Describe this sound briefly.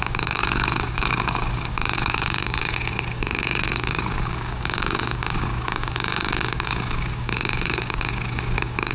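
A domestic cat purring.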